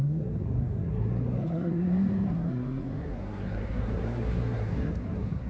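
The 2022 Ford Mustang GT's 5.0-litre V8 accelerating hard, its pitch climbing steadily for about five seconds. Near the end the pitch drops and levels off as the ten-speed automatic shifts up.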